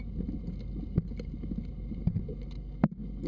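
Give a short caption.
Gold suction dredge working underwater: a steady low drone from the running dredge, with gravel and stones clicking and knocking as the nozzle sucks them up and scrapes along bedrock.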